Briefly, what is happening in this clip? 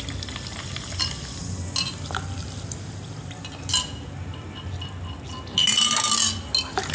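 Goli soda poured from a marble-stoppered glass bottle into a glass: three short bursts of pouring and fizzing with glassy clinks.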